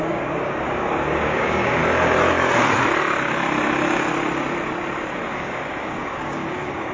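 Street traffic noise with a steady engine hum. A passing vehicle's noise swells to a peak about two and a half seconds in and then fades away.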